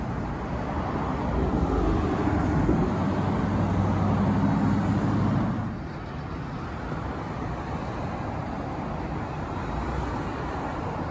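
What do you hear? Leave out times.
City road traffic: cars and a bus passing on the street below, a steady rush of engines and tyres.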